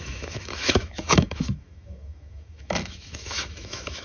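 Pokémon trading cards being handled: a few quick rustles and flicks in the first second and a half, a quiet stretch, then another flick about three seconds in.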